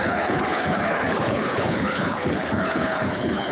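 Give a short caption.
Stadium crowd at a football match: many voices shouting and calling over one another in a steady din.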